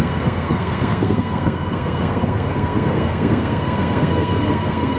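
Ride-on lawn mower engine running steadily while the mower is driven, a low rumble with a thin steady whine above it.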